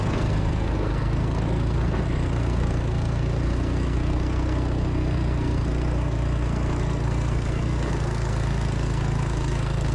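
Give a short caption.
Motorbike engine running steadily, heard from on the bike as it rides along a rough track.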